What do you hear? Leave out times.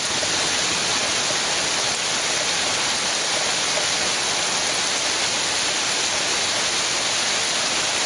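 Torrential rain falling steadily.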